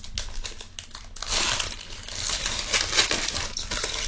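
Foil wrapper of a 2020 Panini Origins Football hobby pack being torn open and crinkled in the hands. It makes a run of fine crackling, heaviest about a third of the way in, with one sharper crackle near the end.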